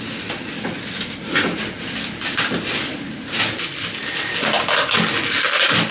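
Cling film crinkling and rustling in irregular bursts as it is pulled from the roll and pressed around the head, loudest a little after the middle.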